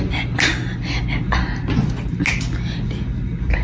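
Two sharp finger snaps about two seconds apart, with a few fainter clicks between.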